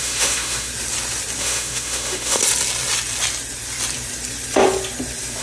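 Knocks and clinks on a metal cooking pot over a steady low hum: a few light taps, a sharp knock about four seconds in that rings briefly, then a quick cluster of knocks near the end.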